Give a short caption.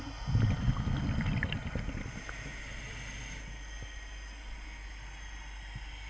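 Scuba diver's exhaled bubbles heard underwater.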